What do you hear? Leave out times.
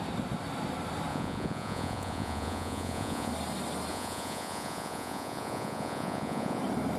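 Diesel multiple-unit passenger trains running.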